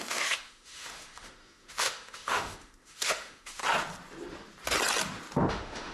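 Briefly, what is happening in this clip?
Steel trowel scooping and scraping mortar on a mortar board: a run of short, gritty scrapes and knocks at an uneven pace.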